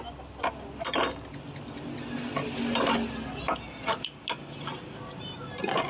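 Noodles being slurped up with chopsticks, a hissing suck at the start and again about two and a half seconds in, with several sharp clicks of chopsticks against the bowl.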